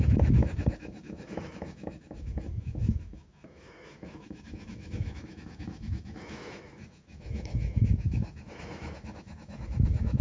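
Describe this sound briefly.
Coloured pencil shading on paper in quick, scratchy back-and-forth strokes, broken by several dull bumps and rubs of the hand and paper.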